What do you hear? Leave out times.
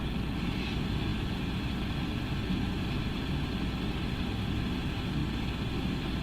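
Steady low background rumble of room noise with faint steady high tones above it, unchanging throughout.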